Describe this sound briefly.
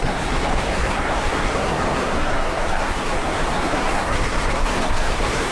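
Waves breaking and washing over a rock platform, a steady rushing surf noise.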